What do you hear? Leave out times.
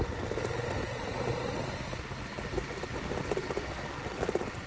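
KTM 1190 Adventure's V-twin engine running under way on a gravel road, mixed with steady wind and road noise.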